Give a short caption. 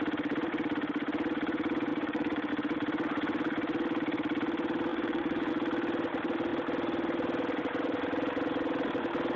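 An engine idling steadily at one unchanging pitch.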